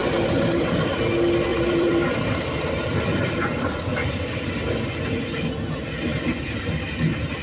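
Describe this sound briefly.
Diesel dump truck engines running as loaded trucks move off across the dirt, with an excavator working nearby; a steady, heavy mechanical noise.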